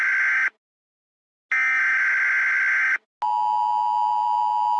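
Emergency broadcast alert tones from a television: a harsh buzzy tone, like the data bursts that open a US Emergency Alert System message, stops early, sounds again for about a second and a half, then after a short break gives way to a steady single-pitched alert tone.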